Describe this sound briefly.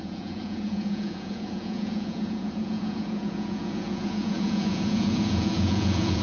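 Diesel locomotives of a CSX freight train approaching, their engine drone growing steadily louder.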